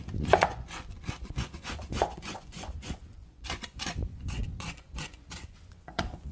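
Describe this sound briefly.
Knife blade scraping over the wet skin of a scalded, plucked chicken in many quick, irregular strokes, taking off the pin feathers, with hands rubbing and handling the bird between strokes.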